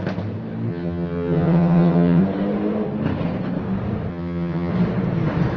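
Rally car engine accelerating away hard, its pitch rising over a second or two and then holding at a steady drone, with a few short crackles from the exhaust about two and a half seconds in.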